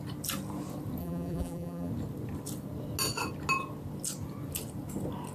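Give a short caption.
Close-up chewing and mouth sounds of a person eating, with scattered clinks of a metal spoon and fork against a plate. A steady low hum runs underneath.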